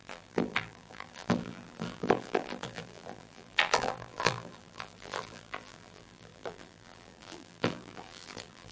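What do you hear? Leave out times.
Cordless 18-volt drill-driver driving bolts back in as the air-intake housing is reassembled.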